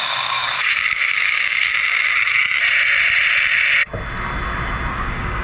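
ONA AB35 wire EDM cutting a part submerged in deionized water: a steady high hiss of the sparking wire and the flushing water. About three and a half seconds in it cuts off abruptly and gives way to a lower, rushing noise.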